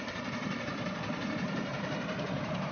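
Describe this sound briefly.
Ride-on live-steam miniature locomotive running past while pulling loaded passenger cars: a steady rumble and hiss of the engine and wheels on the track, with a faint steady tone that sinks slightly in pitch.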